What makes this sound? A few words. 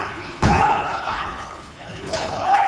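wrestling ring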